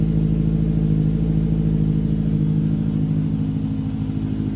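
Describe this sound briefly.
2006 Caterham Super Seven SV's four-cylinder engine idling steadily just after a cold start.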